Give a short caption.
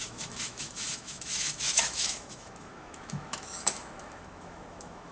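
Kitchen knife cutting bell pepper and red onion on a countertop: scattered sharp knocks of the blade against the surface.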